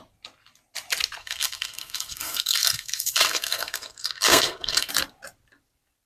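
Foil wrapper of a 2022 Panini Absolute football card pack being torn open by hand: a run of crinkling tears with the loudest rip about four and a half seconds in, then stopping.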